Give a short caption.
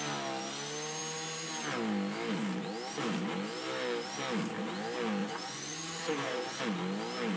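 Sterwins 2500 W electric garden shredder running with a high motor whine. Its pitch dips and recovers again and again as branches are forced into the blade disc, with the wood crackling as it is chewed.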